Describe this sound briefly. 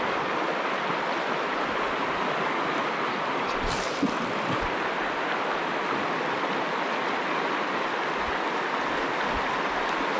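Steady rush of a shallow river running over rapids.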